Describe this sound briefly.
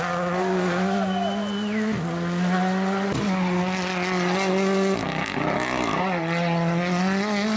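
Rally cars' turbocharged four-cylinder engines running hard at high revs through tarmac hairpins, the note changing abruptly several times with gear changes.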